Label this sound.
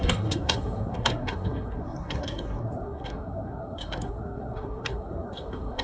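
ambient noise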